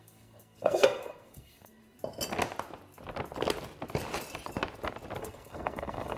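Plastic bag of cactus potting mix crinkling as it is handled, then soil pouring from the bag into a terracotta pot, a dense crackly rustle with small clinks. A sharp rustle comes about half a second in, and the steady crinkling and pouring start about two seconds in.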